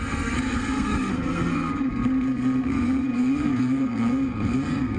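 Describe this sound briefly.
Enforcer Stingray RC hydroplane's gas engine running at high speed with a high note.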